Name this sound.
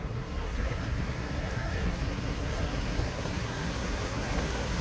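river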